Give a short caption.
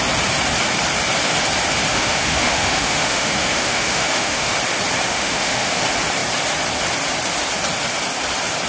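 Heavy rain falling steadily, a constant rushing hiss of water.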